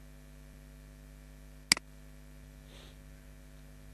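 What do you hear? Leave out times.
Five sharp computer mouse clicks, spaced unevenly.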